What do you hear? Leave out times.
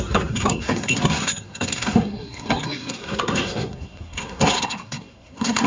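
Copper tubes of a wind chime clinking and clattering against each other and their metal dish as the fallen chime is handled, in irregular bursts of ringing knocks.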